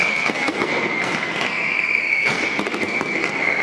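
Fireworks with a steady high whistle that sinks slightly in pitch, a fresh whistle taking over about one and a half seconds in, over dense crackling and popping that thickens a little past halfway.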